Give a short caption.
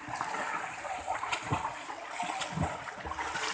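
A swimmer's arm strokes and kicks splashing in a swimming pool.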